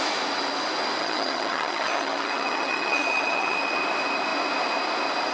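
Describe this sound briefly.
Gold Coast G:link light-rail tram (Bombardier Flexity 2) running close by.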